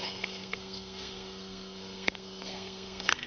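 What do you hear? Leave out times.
A steady electrical hum.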